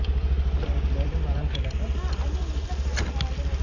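Honda Activa scooter's single-cylinder four-stroke engine idling steadily, a low, evenly pulsing rumble.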